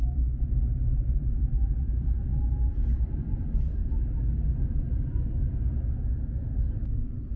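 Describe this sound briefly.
Tram in motion, heard from inside the car: a steady low rumble of running gear on the rails.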